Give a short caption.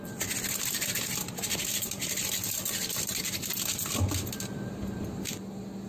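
Lemons scrubbed by hand with coarse Himalayan salt in a plastic tub: gritty scratching and rubbing in spurts, with a few sharp knocks.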